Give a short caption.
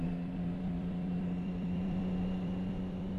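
Triumph Street Triple 675R's inline three-cylinder engine through an Akrapovic exhaust, pulling through the gears.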